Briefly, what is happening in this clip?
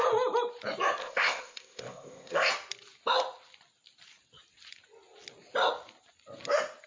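Dog barking repeatedly.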